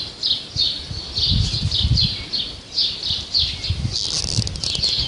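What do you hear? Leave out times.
A flock of perched birds chirping.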